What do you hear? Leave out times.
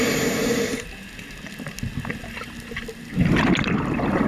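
Scuba diver breathing through a regulator underwater.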